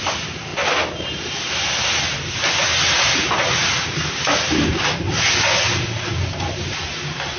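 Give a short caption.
Gloved hands pulling, folding and rubbing strands of patisa (soan papdi) sugar dough against a floured work sheet: a continuous rubbing and scraping that comes in irregular strokes, some sharper than others, as the dough is stretched into fine threads.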